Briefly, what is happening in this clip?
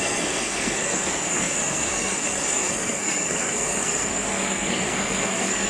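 CNC milling machine with a Fanuc 0M control running and cutting a part, its spindle driven by a VFD at a single speed in place of the original spindle servo drive. The machine noise is steady, with a thin high whine throughout and a lower hum that comes and goes.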